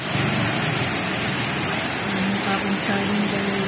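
Heavy rain pouring down, a loud steady hiss of rain hitting the street and surfaces.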